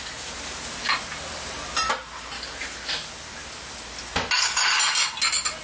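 Braising liquid bubbling at a steady simmer under a drop lid, with a few light clinks, then a louder run of clinks and splashes over the last second and a half as soy sauce is poured from a bottle into the boiling pot.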